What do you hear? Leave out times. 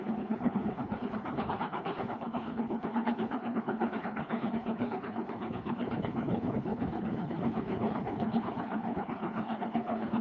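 Steam locomotive hauling passenger coaches, its exhaust and running gear giving a steady, rapidly beating noise.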